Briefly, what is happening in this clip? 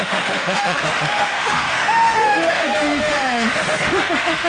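Pickleball paddles striking a plastic ball in a long rally.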